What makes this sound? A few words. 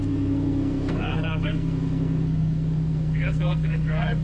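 truck engine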